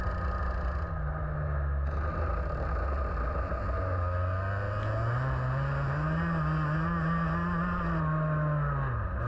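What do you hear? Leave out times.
IAME X30 125cc two-stroke kart engine running at racing speed.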